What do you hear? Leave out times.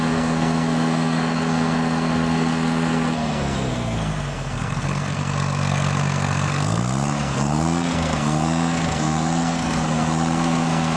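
Detroit Diesel 3-53T turbocharged three-cylinder two-stroke diesel running cold after a start at about freezing, with a high whine over the engine note.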